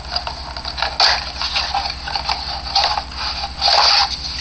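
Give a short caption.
Cardboard trading-card box being handled and opened by hand: light scraping with a few sharp taps and clicks, over a steady background hum and hiss.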